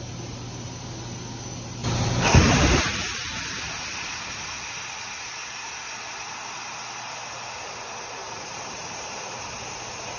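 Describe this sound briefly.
Twin-tower desiccant air dryer blowing off through its exhaust silencers.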